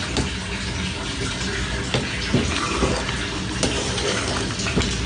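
A metal spoon stirring runny semolina halwa in a metal pan, the wet mixture sloshing steadily, with about five sharp clinks as the spoon knocks the pan.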